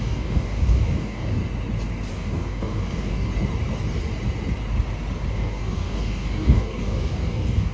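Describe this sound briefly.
Two coupled Class 720 Aventra electric multiple units running along the platform.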